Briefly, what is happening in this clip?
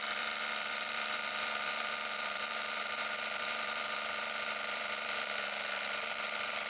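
Cheap 12-volt electric oil extractor pump, run from the car battery, pumping oil under pressure through a new LS V8 to prime its oiling system before first start. It makes a steady electric hum and whine at one pitch.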